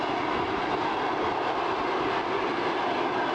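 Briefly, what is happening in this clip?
Passenger train hauled by an EP2K electric locomotive passing close by: the steady rumble and rattle of the coaches' wheels on the rails. The locomotive's low hum fades in the first moment as the coaches follow.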